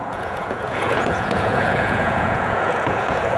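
Skateboard wheels rolling over pavement, a steady rumble with a few sharp clicks from the board along the way.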